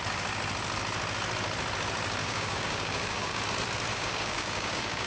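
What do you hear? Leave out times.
Tractor engine running steadily while mowing hogweed.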